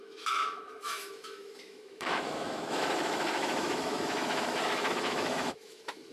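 Handheld gas torch hissing steadily for about three and a half seconds, then cutting off suddenly. Before it, a sharp knock with a brief ringing.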